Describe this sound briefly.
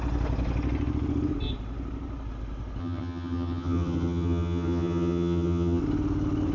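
Royal Enfield 650 parallel-twin motorcycle running along a rough dirt track at steady revs.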